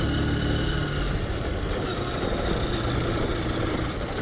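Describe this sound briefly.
Honda CBF 150's single-cylinder four-stroke engine running steadily as the motorcycle is ridden, under a dense haze of wind and road noise.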